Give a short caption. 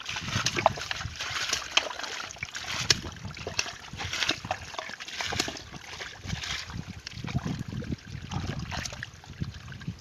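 Splashing and sloshing in shallow muddy water, with many small quick splashes.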